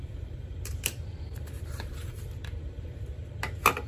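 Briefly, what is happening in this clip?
Sharp plastic clicks and snaps as AA batteries are fitted into a small plastic toy RC car remote and its battery compartment is handled, over a steady low hum.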